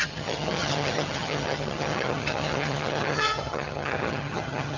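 Train running on rails, its wheels clattering over the rail joints, with a short high toot about three and a half seconds in.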